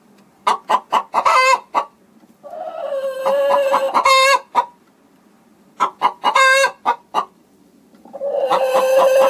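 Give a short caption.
Hen cackling.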